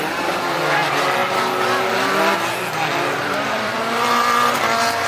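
Several fun-car dirt-track race car engines revving at once, their pitches rising and falling as the drivers accelerate and lift off around the track.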